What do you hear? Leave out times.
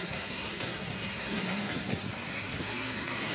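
Engine and road noise of a moving road vehicle heard from inside, with many short knocks and rattles over a stretch of the ride.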